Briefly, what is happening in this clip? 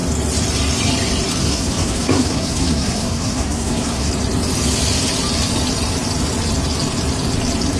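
Paneer cubes sizzling as they fry lightly in hot oil in a kadai, the sizzle flaring up several times as more cubes go into the oil.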